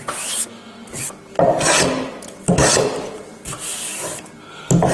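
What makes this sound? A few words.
hand plane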